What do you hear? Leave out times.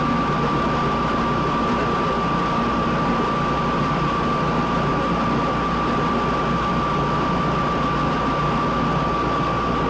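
Steady running noise of a fire patrol rail vehicle rolling along the track: engine and rolling noise with a constant high whine over it.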